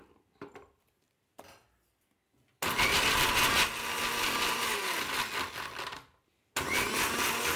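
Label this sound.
mixer grinder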